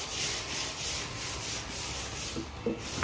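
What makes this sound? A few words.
plywood board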